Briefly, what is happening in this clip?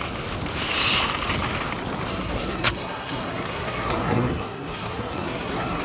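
Wind rushing over the microphone as a downhill mountain bike descends at speed, with the tyres rumbling over rough ground.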